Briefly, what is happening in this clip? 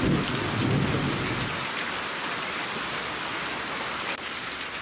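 Steady rain falling.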